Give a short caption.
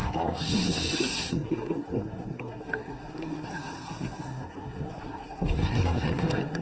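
Scuba diver breathing through a regulator underwater.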